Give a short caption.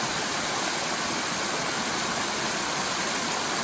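Shallow creek running over rocks and cobbles: a steady rushing babble with no break.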